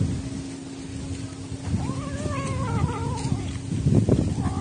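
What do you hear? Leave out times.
Kittens yowling and meowing as they squabble over food: several drawn-out calls that fall in pitch.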